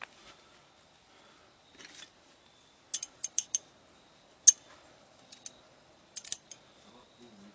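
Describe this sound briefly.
Metal climbing hardware being handled: carabiners and gear clicking and clinking together in scattered sharp clicks.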